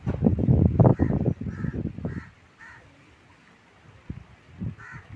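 A crow cawing repeatedly, about four harsh caws in the first three seconds and another one or two near the end. Loud, low gusty buffeting fills the first half.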